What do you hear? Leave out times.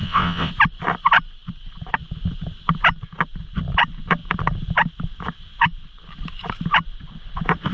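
Steady high-pitched insect drone from the tropical garden.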